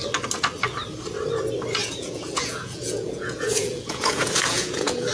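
Low, soft pigeon cooing mixed with scattered sharp clicks and taps from parts and pliers being handled. The clicks are loudest a little past the middle.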